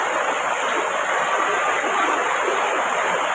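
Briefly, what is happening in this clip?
Shallow rocky mountain stream rushing steadily over stones.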